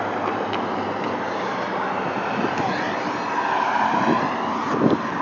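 Steady outdoor rushing noise of road traffic, with a few light knocks from the camera being handled against the locomotive.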